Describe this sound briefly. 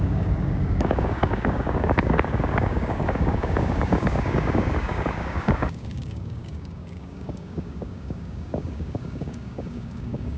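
Road noise of a moving car heard from inside it: a steady low rumble of tyres and engine.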